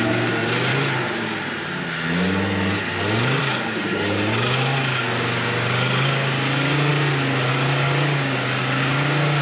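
Off-road car's engine revving up and down as it churns forward through a deep muddy rut, then holding steady revs for the last few seconds.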